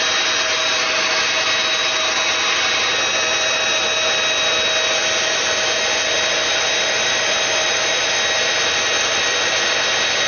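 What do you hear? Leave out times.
Vacuum cleaner motor spinning up over a running hair dryer, both powered from a 1500 W inverter near its full load.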